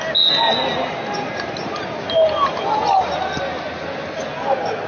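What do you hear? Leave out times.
Busy wrestling-tournament arena.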